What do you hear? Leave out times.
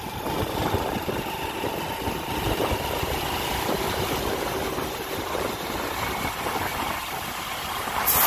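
Road and engine noise while travelling along a highway.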